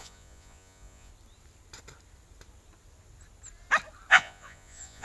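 An animal calling three times in short calls, all near the end, over a quiet rural background.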